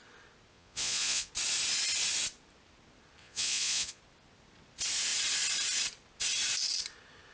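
Airbrush spraying opaque white paint in about five short bursts of hiss with pauses between, laying a white base coat on a crankbait.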